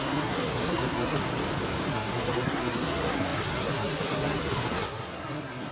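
Steady rushing of river water, a dense even noise that steps down in level about five seconds in.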